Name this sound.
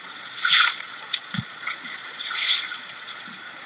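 shovel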